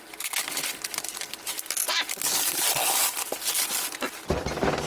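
Kraft paper being torn and crumpled by hand as a parcel is unwrapped: a quick, irregular run of rustles and sharp rips. Near the end the rustling becomes heavier and fuller.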